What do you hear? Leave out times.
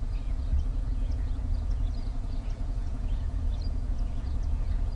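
Outdoor forest ambience.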